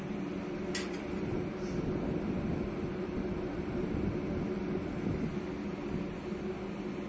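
Steady low drone of running machinery on a crane barge, with a few held low tones, and a single sharp click about half a second in.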